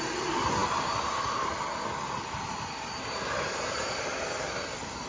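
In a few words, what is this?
vacuum cleaner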